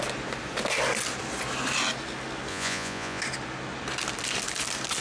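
Cardboard shipping box being opened by hand: flaps pried apart and packaging handled, giving scattered clicks and scrapes and a longer rustling tear about one and a half seconds in.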